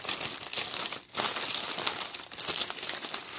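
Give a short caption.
Clear plastic packaging crinkling as diamond painting kits and small bags of drills are handled.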